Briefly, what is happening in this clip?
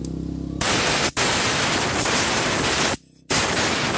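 Compressed air hissing from an air blow gun in a run of loud blasts with brief breaks between, blowing out the jets and passages of a motorcycle carburetor during cleaning.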